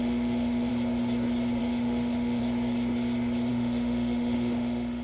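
Steady electrical hum, a single low tone with fainter hum lines under an even hiss, that shifts abruptly near the end.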